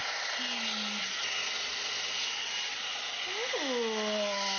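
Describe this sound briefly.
Amika round blow dryer brush running steadily: a constant rush of hot air with a thin, steady motor whine.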